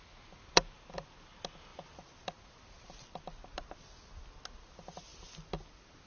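Lit smoke grenade spitting out coloured smoke, with irregular sharp crackles and pops. The loudest pop comes about half a second in, and smaller ones are scattered throughout.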